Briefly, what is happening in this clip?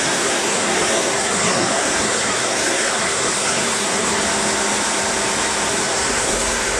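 MTWBS1300R-R wide-belt sanding machine running steadily with its conveyor feeding a solid laminated wood board.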